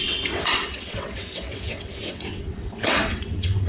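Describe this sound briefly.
Close-up eating sounds of cooked snails being sucked out of their shells, with several sharp slurps and brief squeaks, and clinks of snail shells against a stainless steel plate.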